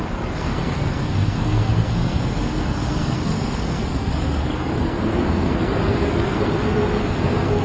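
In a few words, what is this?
road traffic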